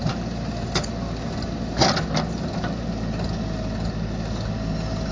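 Diesel engines of a JCB 3DX backhoe loader and a standing Mahindra 575 DI tractor running steadily while the backhoe's steel bucket digs into soil, with a few sharp knocks about a half and one and a half seconds in.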